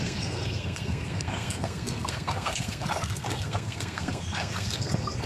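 Outdoor background with runs of short, high, falling chirps, scattered light taps and a low steady rumble.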